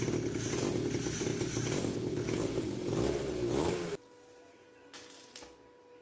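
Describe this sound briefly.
Small 49cc two-stroke mini ATV engine running loudly through a homemade exhaust pipe.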